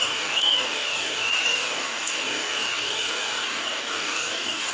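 Cordless drill spinning a large paddle bit through a wooden 2x4 at high speed, the bit cutting with a steady, wavering high squeal. The drill is running faster than it should for a hole this size, the speed that burns up and dulls paddle bits.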